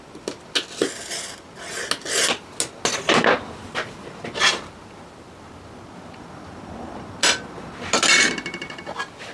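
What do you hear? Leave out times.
A glass cutter scoring a pane of old salvaged window glass against a straightedge, scratchy strokes with scattered clicks.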